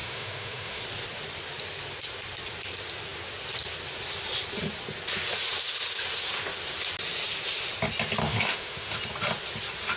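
Small metal parts clicking and clinking as a jaw coupler hub is handled and bolted up with screws and a hex key, then its plate is fitted to a small engine's flywheel. A brief rustle comes about five and a half seconds in and a couple of low knocks around eight seconds.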